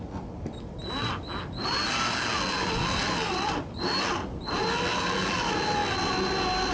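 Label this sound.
cordless drill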